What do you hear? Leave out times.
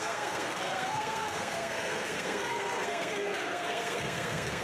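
Live basketball game sound in an arena: a basketball dribbling on the hardwood court, sneakers squeaking, and crowd chatter.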